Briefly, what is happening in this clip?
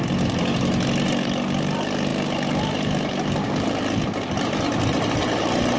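Rolls-Royce Merlin 1650 cubic inch V-12 aircraft engine in an unlimited hydroplane running steadily at idle on its first firing on the trailer.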